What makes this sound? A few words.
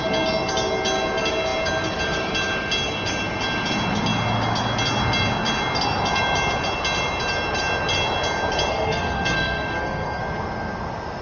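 crossing bell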